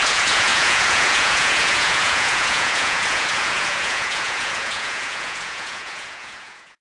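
Audience applause, many people clapping together, slowly fading and then cutting off about seven seconds in.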